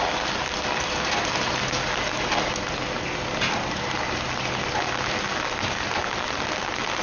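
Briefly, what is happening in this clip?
A steady stream of rainwater pouring off a sheet-metal gutter outlet and splashing through a mesh screen into a plastic rainwater tank: a continuous splashing hiss scattered with small drip and splash ticks.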